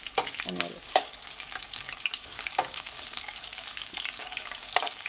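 Garlic cloves, onion and bay leaves sizzling and crackling in hot oil in a frying pan, with a few sharp clicks of metal tongs moving them about.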